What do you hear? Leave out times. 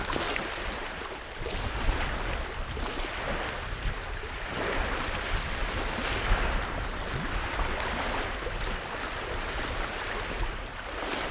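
Canada goose honking in flight.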